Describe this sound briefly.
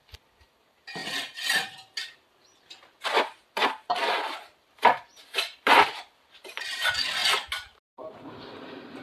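Scattered clinks and knocks of hollow clay bricks being handled and set in a wall during bricklaying, short sharp sounds separated by brief pauses.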